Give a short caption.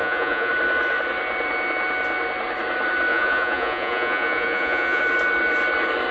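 Shortwave receiver audio of an unidentified utility signal near 12.220 MHz, received in AM: a set of steady tones over a noisy, woodpecker-like pulsing background.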